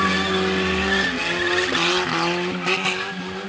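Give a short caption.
Chevrolet Chevette's four-cylinder engine held at high revs in burnouts and drifts, the revs rising and dipping again and again, over the squeal of its spinning rear tyres.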